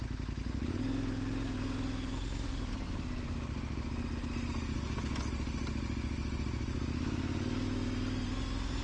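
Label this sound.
motorcycle engine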